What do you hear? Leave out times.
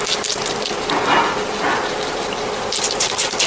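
Guinea pigs munching a watermelon slice.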